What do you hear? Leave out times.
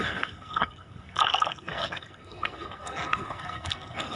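Shallow seawater and wet sand being stirred by a hand: small irregular splashes, drips and squelches, with a few short sharp clicks.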